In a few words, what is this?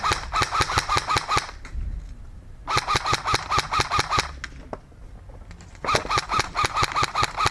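airsoft gun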